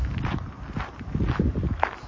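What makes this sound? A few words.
footsteps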